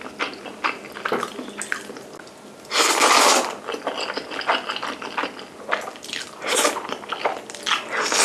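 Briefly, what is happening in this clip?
Close-up eating of jjapagetti black bean sauce noodles: wet chewing and lip smacks throughout, broken by several loud slurps of noodles.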